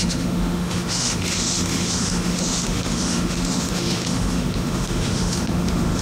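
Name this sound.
hand rubbing meat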